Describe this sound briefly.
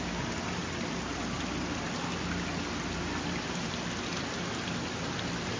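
Water pouring from pipe outlets into live seafood tanks, a steady splashing rush of water.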